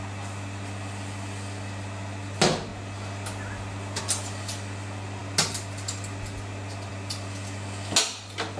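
Sharp clicks and knocks from a folding aluminium-framed solar panel as its edge latches are worked and the case handled, several separate snaps with the loudest about two and a half seconds in and near the end, over a steady low hum.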